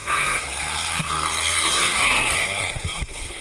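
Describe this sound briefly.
Small two-stroke engines of Go-Peds and a dirt bike revving up and down, the pitch rising and falling again and again with the throttle.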